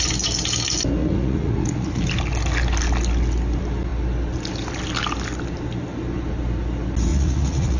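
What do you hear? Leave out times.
Whole black peppercorns dropped by hand into a stainless steel pot, a quick run of small clicks, over a steady low hum.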